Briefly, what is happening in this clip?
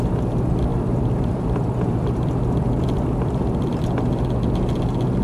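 Steady engine and road noise of a car driving at highway speed, heard from inside the cabin, with a constant low hum.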